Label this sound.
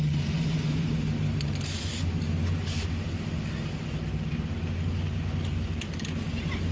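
spray paint can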